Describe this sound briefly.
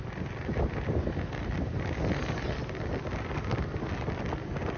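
Wind rushing hard over the microphone of a moving Royal Enfield motorcycle at highway speed, mixed with the bike's engine running and the rumble of passing traffic.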